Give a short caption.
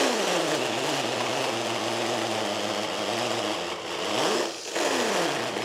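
Mollar MLR-CID20500-U cordless impact drill boring into K300 concrete with a 20 mm masonry bit, its hammer action rattling over the motor's whine.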